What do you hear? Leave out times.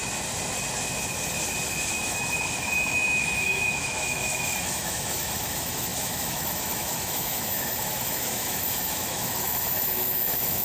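Freight train's covered hopper cars rolling steadily past, a constant loud rumble of wheels on rail.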